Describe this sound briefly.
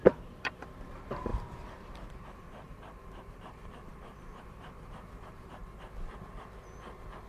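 Metal bee smoker being handled.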